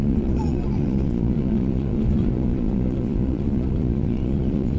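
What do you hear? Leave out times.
Steady cabin noise inside an Airbus A320 on the ground: an even rush with a low engine hum, holding level and not building toward takeoff thrust.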